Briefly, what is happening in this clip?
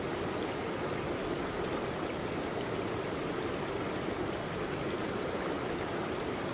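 Highland river flowing over rocks in shallows, a steady rush of water.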